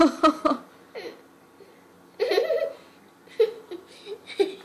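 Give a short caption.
People laughing: short bursts of giggling.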